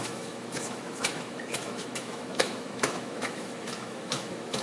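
Spaetzle batter being beaten by hand in a stainless steel mixing bowl: short wet slaps and clicks, about two a second at uneven spacing, as the hand stretches the batter to develop its gluten.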